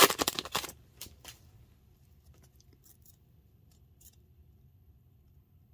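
A trading-card pack wrapper being torn open, crinkling for about a second, then faint light ticks and rustles of cards being handled.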